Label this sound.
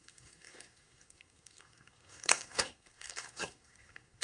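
slime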